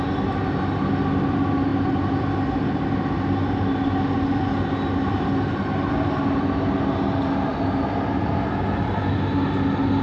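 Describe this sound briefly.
Bombardier Innovia ART 200 linear-induction metro car running at speed, heard from inside the car: a steady hum of several tones over wheel and track rumble.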